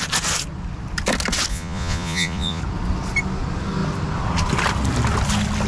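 A few sharp knocks as rusty, mud-caked metal clumps are dropped onto the bank. Then a magnet-fishing magnet is thrown on its rope and hits the creek with a splash near the end.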